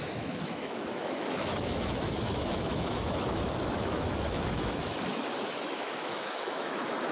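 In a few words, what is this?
ocean surf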